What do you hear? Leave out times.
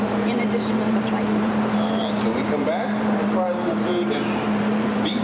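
A man talking in conversation, over a steady low hum.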